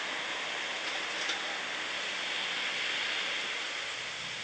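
A steady rushing hiss with no distinct events, strongest in the upper-middle range.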